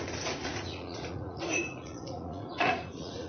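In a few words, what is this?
plastic bag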